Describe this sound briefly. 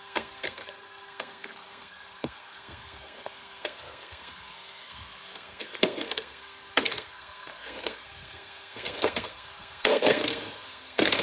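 Robot floor cleaners humming faintly and steadily, with scattered light knocks and clicks.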